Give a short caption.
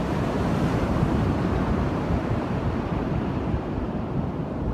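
Steady wind noise buffeting the phone's microphone, mixed with the wash of surf on the beach.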